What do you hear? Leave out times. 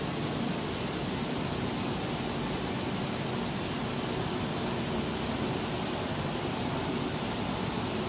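Steady, even rushing background noise inside an indoor tropical butterfly house.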